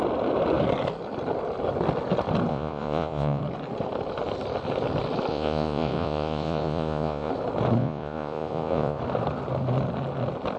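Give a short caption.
Plarail toy train running steadily along plastic track: the battery motor's whir and the wheels rattling and scraping on the rails, heard up close from a camera riding on the train.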